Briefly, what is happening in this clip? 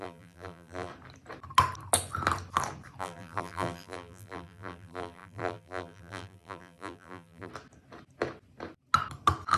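Chewing of wet chalk coated in chalk paste.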